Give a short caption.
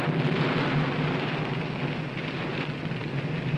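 Roar of a wildfire blow-up and the wind it generates: a continuous rushing noise with a deep rumble underneath.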